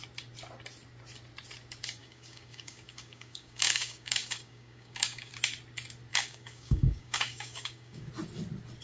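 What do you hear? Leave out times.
Small plastic and metal magazine parts handled and fitted together by hand: a string of irregular light clicks, taps and rattles, a few louder knocks among them, over a low steady hum.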